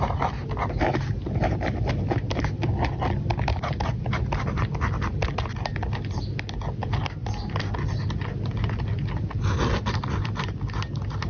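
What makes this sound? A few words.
pen writing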